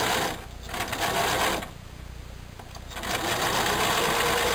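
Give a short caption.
Electric domestic sewing machine running a straight stitch through thick terry towelling, in three spells.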